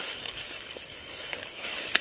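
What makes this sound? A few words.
airsoft gun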